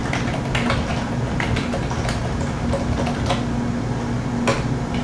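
Computer keyboard typing: irregular key clicks a few per second, with one sharper keystroke about four and a half seconds in, over a steady low hum.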